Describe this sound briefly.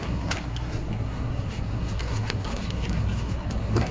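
Steady low machine hum with scattered clicks and crinkles as dried mullet roe is handled in its plastic packaging.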